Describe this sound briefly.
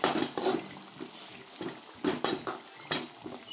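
Steel spoon stirring and scraping grated coconut and tempering in a metal wok, over oil sizzling.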